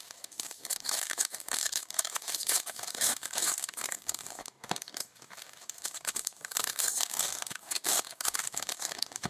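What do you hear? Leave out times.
Foil wrappers of Panini Select racing card packs crinkling in the hands and being torn open, a near-constant crackle with a few short breaks.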